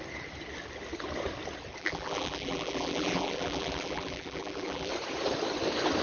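Sea water washing against the shore, with wind buffeting the microphone. A single light click comes about one and a half seconds in, and the wash grows louder after it.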